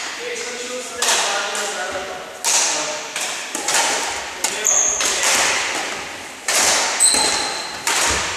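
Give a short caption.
Badminton rackets striking a shuttlecock in a rally.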